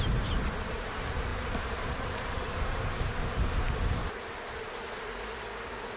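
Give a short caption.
Honeybees buzzing around an open hive, a steady hum.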